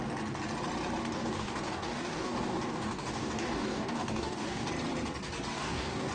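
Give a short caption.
A mid-engine prerunner race truck's dry-sump engine running, mostly at a steady idle, from the moment it cuts in until the truck creeps out of the shop.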